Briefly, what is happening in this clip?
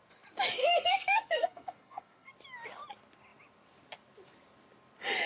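A person giggling: a quick run of about six high laughs.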